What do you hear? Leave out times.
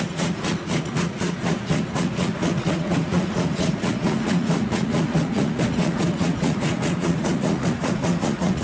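Steam locomotive 41 1144, a two-cylinder DR class 41, chuffing as it pulls away and gathers speed, heard from close behind its tender.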